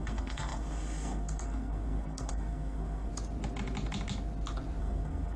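Computer keyboard typing in short clusters of a few keystrokes at a time, over a steady low hum.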